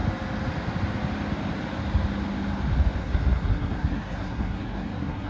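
Class 156 Super Sprinter diesel multiple unit running away along the line: a steady diesel engine drone over wheel-on-rail rumble, gradually fading.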